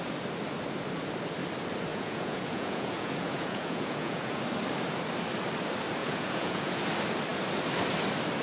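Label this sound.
ocean waves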